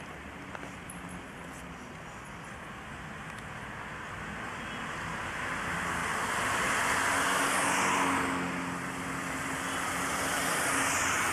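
Road traffic: a steady hum of traffic, with two cars passing close by, the first swelling about two-thirds of the way in and the second near the end.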